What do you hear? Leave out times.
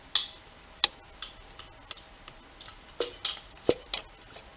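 Irregular sharp clicks and clacks of a long flat screwdriver prying at plastic ignition coils and their wiring clips on an engine's coil rail, with the coils being moved aside. They come in loose clusters.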